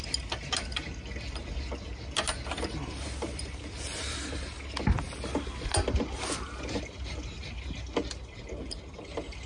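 Scattered metal clicks and knocks from working the swing's bolts and frame, with one sharp knock about five seconds in.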